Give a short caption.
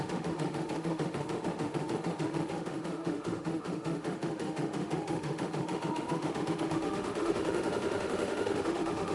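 CNY E900 embroidery machine stitching: a fast, steady chatter of needle strokes.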